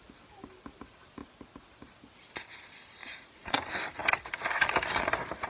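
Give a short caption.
Paper pages rustling as loose sheets and a spiral notebook are handled and turned. Scattered light ticks and taps come first.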